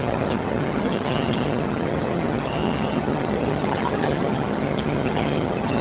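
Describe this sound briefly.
Steady rushing noise of wind and river water, with a few faint, short, high chirps.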